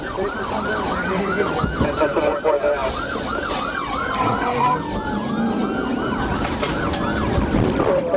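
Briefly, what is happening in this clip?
Police car sirens, more than one at once.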